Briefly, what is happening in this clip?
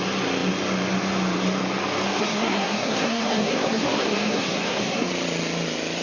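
Limited pro stock John Deere pulling tractor's turbocharged diesel engine running flat out under full load as it drags the sled, a steady drone with a thin turbo whine high above it. The engine pitch sags a little late in the pull.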